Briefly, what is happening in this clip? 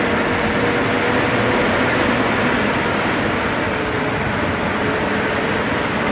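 Bus engine and road noise heard from inside the driver's cab while the bus is under way, steady throughout.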